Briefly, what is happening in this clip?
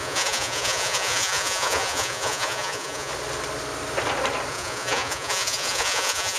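Hitachi Zaxis 200 excavator demolishing an old timber log-cabin house.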